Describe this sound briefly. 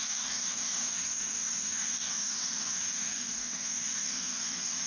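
Pneumatic gravity-feed spray gun hissing as compressed air sprays solid white paint onto a car door. The trigger is held almost throughout.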